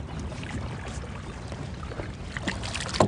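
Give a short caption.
A small boat being poled through water: the pole swishes and splashes at each stroke over a steady low wash.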